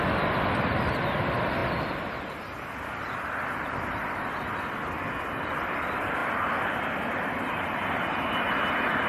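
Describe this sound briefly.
Airbus A380-800 four-engine jet running at takeoff thrust through its takeoff roll and climb-out, a loud steady roar.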